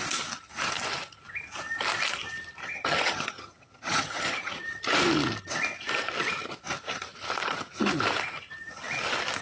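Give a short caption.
Footsteps crunching and rustling through dry leaf litter and undergrowth, in irregular steps.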